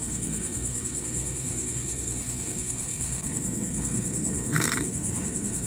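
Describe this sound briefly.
Steady high-pitched insect chorus trilling without a break.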